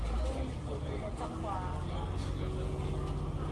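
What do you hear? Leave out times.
Alexander Dennis Enviro500 MMC double-deck bus under way, its Cummins ISL8.9 diesel engine and Voith DIWA automatic gearbox running with a loud, steady low drone.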